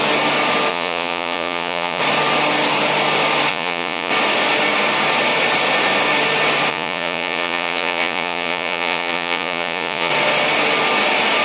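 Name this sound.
machinery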